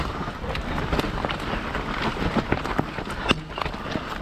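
Mountain bike riding down a rough dirt trail: tyres rumbling over the ground, with rapid, irregular clatter and knocks from the bike over bumps.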